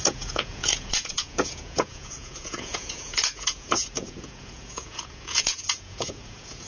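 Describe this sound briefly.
Handheld corner rounder punch snapping through index card stock.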